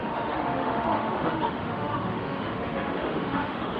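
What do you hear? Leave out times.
Busy city street.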